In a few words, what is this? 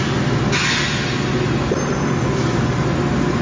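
vertical lathe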